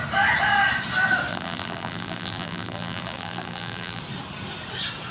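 A chicken calls once, a drawn-out pitched call lasting about a second and a half at the start, over faint background noise.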